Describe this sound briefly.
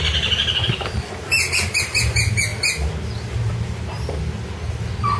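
A bird singing rapid trills: a long, fast pulsing trill.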